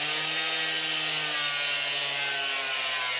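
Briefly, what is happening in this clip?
Power tool cutting through a rusted sheet-steel cab floor, running steadily under load with a strong high hiss over a tone whose pitch wavers slightly as the cut goes on.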